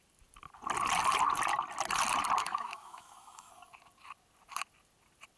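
Scuba regulator exhaust bubbles from the diver's exhalation, rushing past the camera in two loud surges about a second each, then fading. A few sharp clicks follow near the end.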